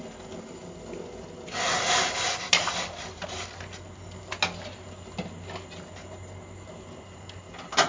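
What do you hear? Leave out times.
Metal slotted ladle scraping and clinking against a steel wok and a stockpot as parboiled chicken pieces are scooped out and dropped into the water.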